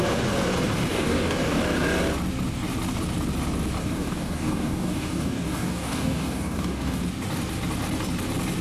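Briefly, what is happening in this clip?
Car engine running hard and revving, in several cut-together clips, with the revs rising and falling in places.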